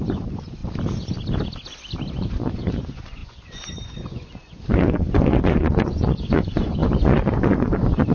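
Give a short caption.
Hoofbeats of a saddled Nokota stallion moving around a dirt round pen on a lunge line, under loud low rumbling noise that drops away briefly a few times.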